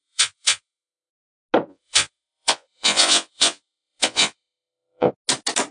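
Small magnetic balls clicking as they snap together one after another: a run of sharp, irregular clicks, some in quick clusters, with a few duller taps among them.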